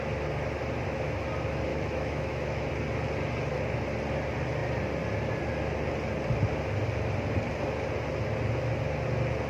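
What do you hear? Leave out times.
Steady background hum and hiss of a running room appliance, with a constant faint tone; no other sound stands out.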